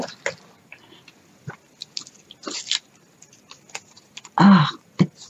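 Light handling noises of a plastic-packaged set of decorative washi tape rolls being picked up and turned in the hands: scattered soft clicks and crinkles. A brief vocal sound comes about four and a half seconds in.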